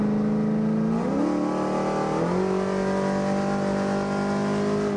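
Camaro 1LE's engine and AWE Track Edition exhaust running hard under acceleration at highway speed, heard from inside the cabin. The note is steady at first, then climbs in pitch in two steps about one and two and a half seconds in.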